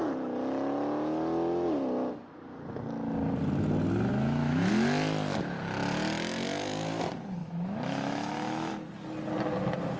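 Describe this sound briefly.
Mercedes-Benz C63 AMG's naturally aspirated 6.2-litre V8 revving hard and accelerating away in several passes, its pitch climbing and dropping back with each burst and gear change.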